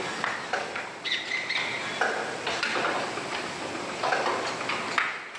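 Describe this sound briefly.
Automatic lid placing and tightening machine running on plastic jars.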